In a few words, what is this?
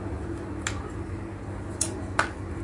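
cardboard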